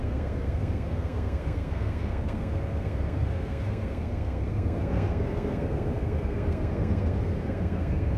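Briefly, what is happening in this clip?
Harbour ferry's engine running under way with a steady low rumble.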